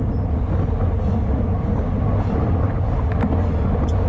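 Wind rushing over a bike-mounted action camera's microphone together with tyre and road noise from a racing bicycle at speed, a steady low rushing sound.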